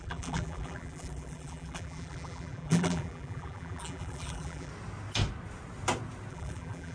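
Front cover panel of a Bosch Greentherm tankless water heater being fitted back onto the unit: four knocks and clunks as the panel is set and pressed into place, the sharpest about two-thirds of the way through, over a steady low hum.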